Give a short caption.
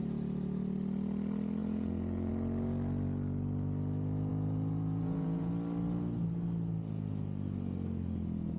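Aprilia RS660's 659 cc parallel-twin engine through a Mivv Delta Race exhaust, ridden along a winding road: the engine note climbs under throttle and falls away again several times as the bike accelerates out of bends and slows into the next.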